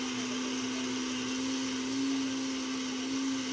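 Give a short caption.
Cuisinart countertop blender running on a liquid tomato sauce.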